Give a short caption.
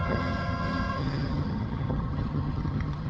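Cruiser motorcycle riding at highway speed, engine and wind noise loud and steady.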